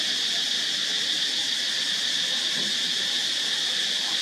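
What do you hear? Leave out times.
Insects droning steadily in one unbroken, high-pitched chorus.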